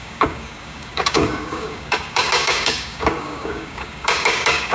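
Irregular sharp metal clicks and knocks, several in quick clusters, from the Bridgeport step-pulley assembly's parts being centred and pressed together in a press.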